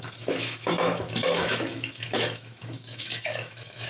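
Water poured in a stream from a steel bowl into an aluminium pot of okra curry, splashing unevenly, with a couple of sharper splashes about a second in.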